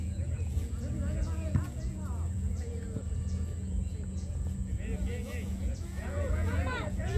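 Voices of players and onlookers calling out across an open football pitch, faint at first and louder near the end, over a steady low hum. A single sharp knock sounds about one and a half seconds in.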